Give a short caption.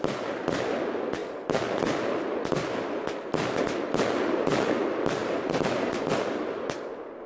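A consumer firework battery firing: a few pops.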